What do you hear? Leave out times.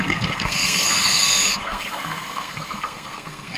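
Scuba diver breathing through a regulator underwater.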